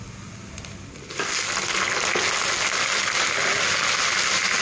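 Hot ghee and oil of a tadka sizzling, first faintly around cumin seeds, then suddenly loud about one and a half seconds in and steady from there as sliced onion fries in it, with a few small pops and crackles.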